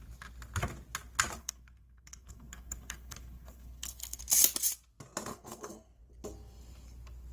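Irregular clicks and taps of small hand tools working on a circuit board, the loudest about four and a half seconds in, stopping about six and a half seconds in, with a steady low hum underneath.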